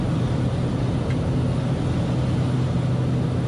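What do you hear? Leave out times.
Cessna 208 Caravan's turboprop engine and propeller droning steadily, heard from inside the cockpit in flight.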